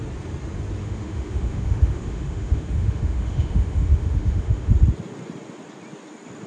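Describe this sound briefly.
Honeybee colony buzzing faintly inside a hive that is being treated with oxalic acid vapor.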